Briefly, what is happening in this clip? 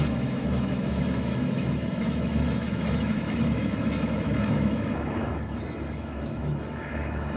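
Piston engines of a large formation of World War II propeller fighters flying past overhead.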